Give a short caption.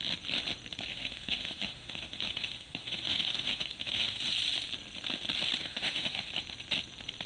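Dry reed and brush stems rustling and crackling as a person pushes through them, with footsteps in snow; a dense, irregular run of crackles.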